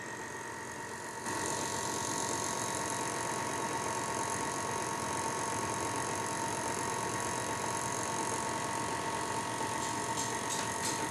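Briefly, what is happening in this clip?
Compressed-air spray gun spraying clear lacquer onto pallet-wood slats.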